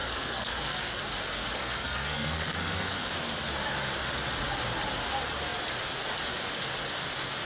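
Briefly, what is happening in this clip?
Hail and rain falling in a steady patter on hard surfaces.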